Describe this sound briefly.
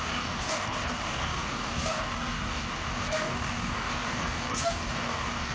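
Diesel engines of heavy fire apparatus, a fire department bus and truck, running with a steady drone.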